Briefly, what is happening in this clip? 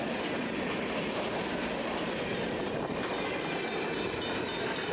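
Empty centerbeam lumber flatcars rolling past fast, steel wheels clattering over the rail joints.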